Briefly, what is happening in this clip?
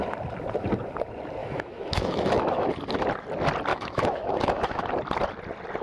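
Lake waves splashing and rushing against the side of a small boat's hull as it runs downwind through chop, with water breaking over the waterline camera. It comes in long loud spells of rushing water broken by short lulls, with several sharp splashes slapping the lens.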